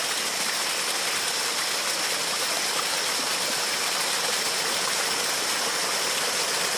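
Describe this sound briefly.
Steady rush of running water, slowly growing louder, with a faint thin high tone held above it.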